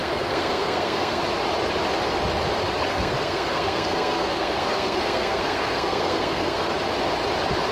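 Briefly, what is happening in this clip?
River water rushing steadily over a shallow, rocky riffle: an even, unbroken rush of white water.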